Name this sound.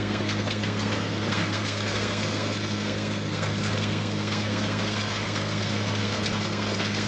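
dump truck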